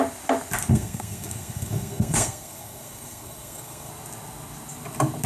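Scattered sharp clicks and pops, one louder about two and a half seconds in, from the stylus of a Technics SL-QD3 direct-drive turntable tracking the last grooves of a record before its automatic return.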